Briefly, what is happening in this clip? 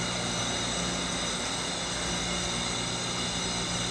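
Hyundai-Kia SKT21LMS CNC turning centre running with a steady hum.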